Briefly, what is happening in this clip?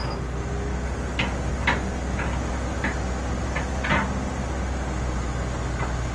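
Case N Series backhoe loader's diesel engine running steadily under load while the backhoe digs, with scattered clanks and knocks from the bucket and stones.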